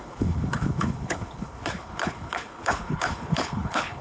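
Hammer blows driving a nail through a wooden birdhouse into a tree trunk: about ten sharp, evenly paced strikes, roughly three a second, beginning just under a second in.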